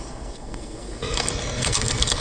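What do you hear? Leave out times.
Small clicks, taps and scrapes of a circuit board and plastic plug housing being handled and pushed together, over a steady electrical hum.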